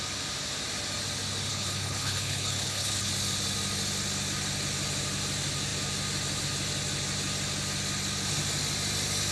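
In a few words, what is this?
truck engine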